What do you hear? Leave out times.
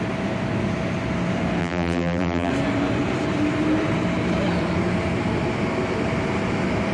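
MTR M-Train electric multiple unit heard from inside the car as it runs along a station platform: steady rumble and wheel noise, with a faint motor whine rising slowly in pitch as the train picks up speed.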